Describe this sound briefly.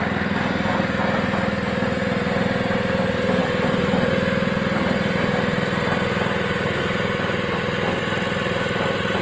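Honda GX160 single-cylinder four-stroke petrol engine on a belt-driven concrete mixer, running steadily at an even speed.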